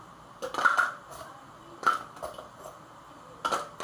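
Kitchenware being handled out of view: several separate clinks and knocks, with a cluster about a second in, more around two seconds, and two close together near the end.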